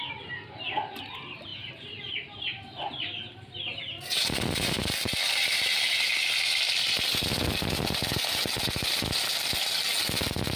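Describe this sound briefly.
Birds chirping busily, many quick high falling chirps.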